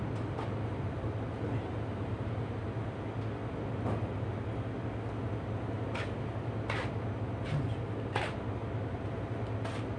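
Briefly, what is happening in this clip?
Steady low hum of city background noise.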